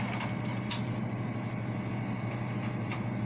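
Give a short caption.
Tow truck engine running steadily while the car is winched onto it, its tone shifting a few times.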